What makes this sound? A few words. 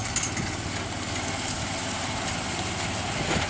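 utility vehicle engine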